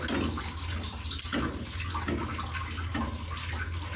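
Thin chocolate pudding mixture sloshing and swirling in a stainless steel pot as it is stirred with a silicone spatula, with a sharp tap of the spatula against the pot about one and a half seconds in.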